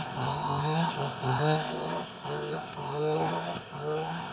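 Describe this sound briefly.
Stihl FS 490 C-EM two-stroke brushcutter with a 3.0 mm nylon line head cutting tall grass, its engine revs rising and dipping over and over.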